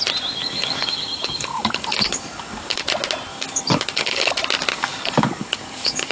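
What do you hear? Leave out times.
Wild turkey gobbler gobbling in bursts of rapid rattling notes.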